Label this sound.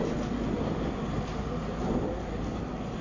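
voices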